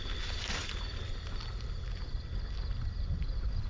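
Outdoor wind buffeting the microphone, an uneven low rumble, with a brief hiss just under a second in.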